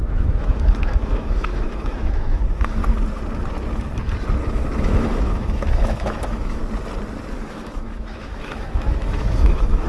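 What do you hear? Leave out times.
Wind buffeting the microphone and tyres rumbling over a dirt trail as a mountain bike rides downhill, with a few sharp clicks and rattles from the bike.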